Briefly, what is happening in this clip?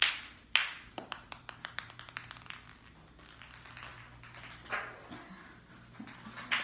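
Plastic ping pong balls bouncing and knocking on a ceramic tile floor as kittens bat them.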